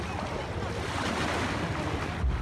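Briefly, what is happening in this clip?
Water splashing as people wade quickly through shallow sea water, over the wash of small waves at the shore.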